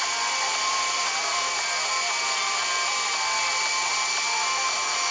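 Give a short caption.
Electric stand mixer running steadily as it beats frosting in a stainless steel bowl, its motor giving a constant high whine.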